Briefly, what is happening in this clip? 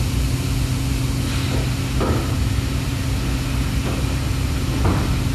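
Steady hum and hiss of running plastic injection molding machinery, with a few short sharp knocks scattered through.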